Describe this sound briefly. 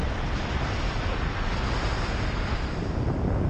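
Wind buffeting a car-mounted microphone over the rumble of a car driving on a gravel road.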